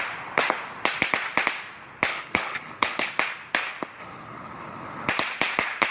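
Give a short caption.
A Kalaschnikow firecracker chain going off.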